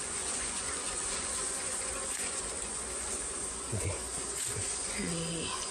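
Dwarf honeybees buzzing faintly and steadily around their freshly cut comb. A few soft handling knocks and a short low vocal sound come about four to five and a half seconds in.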